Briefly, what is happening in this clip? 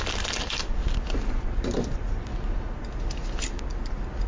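Thin clear plastic bag crinkling in the hands in several irregular bursts as it is handled.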